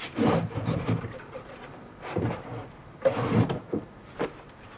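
A compartment being slid open and handled, in three short scraping bursts with a brief knock about four seconds in.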